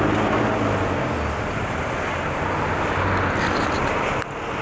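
Road traffic: motor vehicles running and passing close by, a steady loud mix of engine hum and road noise, with one sharp click near the end.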